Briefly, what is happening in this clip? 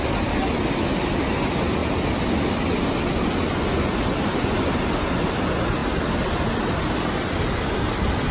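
Waterfall pouring over rocks close by: a loud, steady rush of water.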